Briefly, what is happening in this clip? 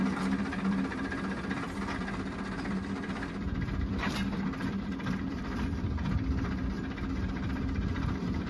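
Tractor engine running steadily with a low hum as it pulls a disc harrow through wet soil.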